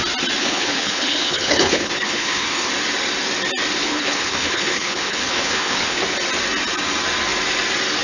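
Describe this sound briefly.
iRobot Roomba 605 robot vacuum running steadily, its motor and brushes giving an even whir as it drives over a power cable on a hard floor.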